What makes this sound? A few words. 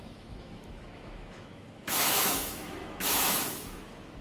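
compressed air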